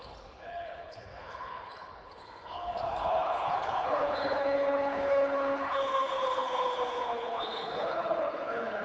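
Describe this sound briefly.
Live basketball game sound in an arena: the ball bouncing and sneakers squeaking on the hardwood court.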